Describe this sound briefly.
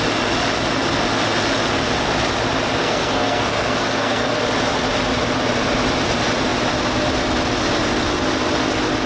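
Allis-Chalmers 190XT tractor engine running steadily under load while it powers a Gehl 750 forage harvester chopping standing corn. The engine's drone blends with the harvester's constant chopping and blowing of silage into the wagon.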